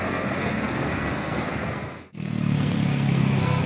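Hino intercity coach running as it pulls away, mixed with road noise. About two seconds in the sound drops out briefly, and a steady low engine rumble of road traffic follows.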